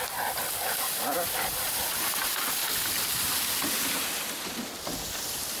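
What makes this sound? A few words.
branches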